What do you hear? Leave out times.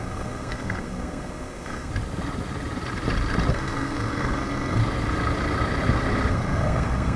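Suzuki Gixxer motorcycle's single-cylinder engine running steadily under a constant rush of riding noise.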